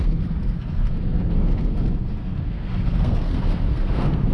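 Pickup truck driving on a bumpy dirt road, heard from inside the cab: a steady low rumble of engine and tyres with faint knocks and rattles.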